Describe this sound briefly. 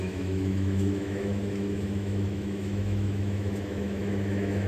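Gondola lift running.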